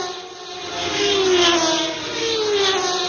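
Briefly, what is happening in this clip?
Racing cars passing one after another, each engine note dropping in pitch as it goes by, several in quick succession.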